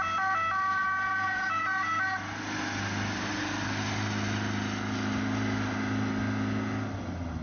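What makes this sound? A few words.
siren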